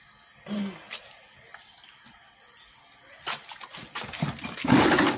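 Water splashing and dripping as a large catfish is lifted by hand out of a tub of water. A louder splash and slosh comes about five seconds in.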